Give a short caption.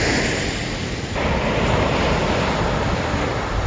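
Ocean surf breaking on a sandy beach, with wind buffeting the microphone.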